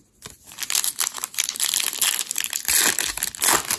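Foil wrapper of a hockey card pack crinkled and torn open by hand: a dense run of crackling from about a second in, with a couple of sharper, louder crackles near the end.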